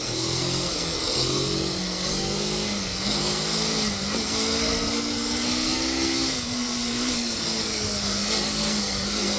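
Motorcycle engine heard from the rider's own bike, revving up and falling back again and again as the throttle is worked through a cone slalom. It holds a steadier note for a couple of seconds near the middle, over a constant rush of wind noise.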